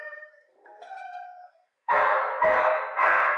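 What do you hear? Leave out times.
Dogs barking and yelping in repeated bouts.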